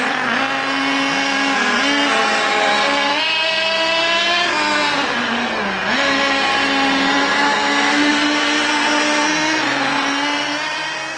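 The SH .18 nitro engine of an HSP Camper 1/8 buggy running at very low throttle while the buggy is driven slowly in circles. It is running very rich, as it should for the second break-in tank. The steady buzzing note wavers a little, dips in pitch briefly twice, and fades out near the end.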